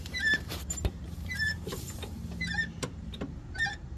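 Clutch release linkage on an old truck squeaking about once a second as the clutch pedal is pumped up and down, its fork pivot pin badly worn and sloppy. A steady low hum underneath, and a few faint clicks.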